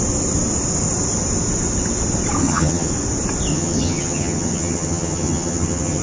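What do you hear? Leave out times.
Steady, high-pitched chorus of insects, holding one even pitch throughout, over a low background rumble, with a few faint short chirps scattered through it.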